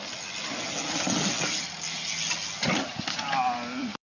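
BMX bike riding and crashing on a dirt jump, with rattling and outdoor hiss throughout. There are a couple of sharp knocks about two and a half to three seconds in, then a short falling vocal sound near the end.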